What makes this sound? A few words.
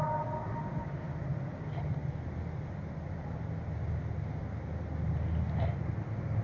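rumble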